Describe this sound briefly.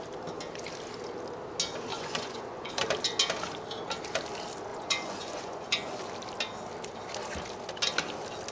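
Wooden chopsticks and a hand tossing raw pork belly, fish steaks and fried tofu in a caramel-sauce marinade inside a stainless steel pot: steady wet squelching, with frequent sharp clicks and taps of the chopsticks against the pot.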